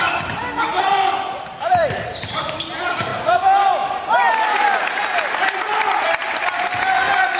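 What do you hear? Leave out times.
Basketball bouncing on a hardwood gym court during live play, with players' voices calling out over it.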